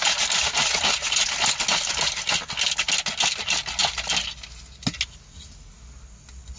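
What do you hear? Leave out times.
Plastic shaker bottle being shaken to mix a pre-workout drink: a fast rattle in two spells.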